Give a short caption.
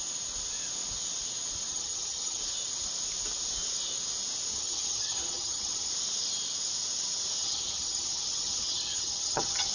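Steady, high-pitched chorus of insects shrilling without a break. A couple of faint knocks can be heard over it.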